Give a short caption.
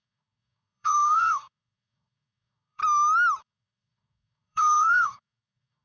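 Asian koel calling.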